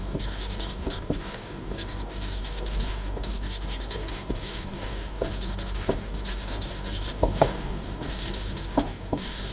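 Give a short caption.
Felt-tip marker writing on paper: a run of scratchy strokes with small ticks as the tip touches down and lifts, over a steady low hum.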